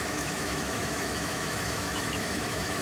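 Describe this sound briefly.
Bath tap running steadily, water pouring into the bathtub and flowing out through its newly fitted drain trap, which is being tested for leaks.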